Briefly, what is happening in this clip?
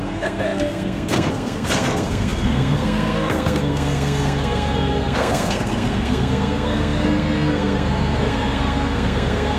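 Gasoline GMC C7500 garbage truck with a Pak-Mor rear-loader body running its hydraulic packer cycle.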